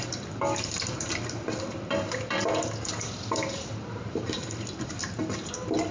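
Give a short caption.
A spatula stirring chunks of potato and bell pepper in a watery stew in a metal pot: irregular knocks and scrapes against the pot, some with a brief ring, over wet sloshing.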